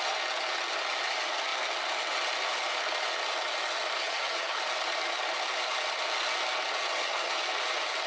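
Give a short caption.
Metal lathe turning a brass workpiece while a round form cutter scrapes it to shape: a steady, even rasping hiss.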